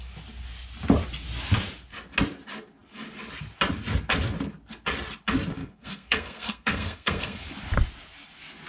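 A cat rummaging in a cardboard box, pushing its head in and rubbing against the cardboard to scent-mark it: a string of faint, irregular scrapes, scuffs and small taps.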